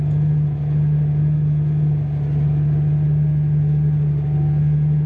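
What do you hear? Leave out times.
Massey Ferguson tractor's engine running at a steady pace while pulling a corn planter, heard from inside the cab as one constant low hum with a wash of machine noise above it.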